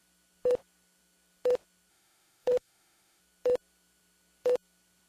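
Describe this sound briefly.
Countdown slate beeps.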